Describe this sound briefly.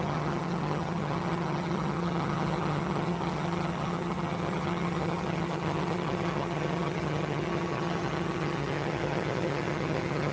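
Tractor diesel engine running steadily while hooked to a vertical TMR mixer wagon that is mixing a feed ration.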